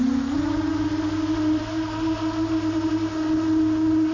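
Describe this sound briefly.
BrotherHobby Returner R3 2207 1660Kv brushless motors spinning 7-inch propellers on a long-range quadcopter, heard from its onboard camera.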